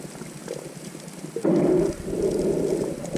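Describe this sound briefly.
Underwater sound picked up by a submerged action camera: a faint steady crackle of small ticks.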